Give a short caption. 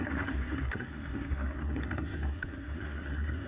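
Steady airflow rushing over the microphone of a hang glider in flight: a heavy, unbroken low wind rumble with a hiss above it and occasional light ticks.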